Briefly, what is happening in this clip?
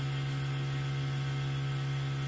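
Dental suction unit running with a steady electric hum, drawing through the saliva ejector in the patient's mouth.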